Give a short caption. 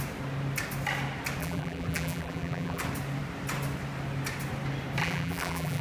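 Pneumatic staple gun firing staples into a sofa's wooden frame during upholstery.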